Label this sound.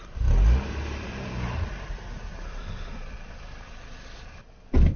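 car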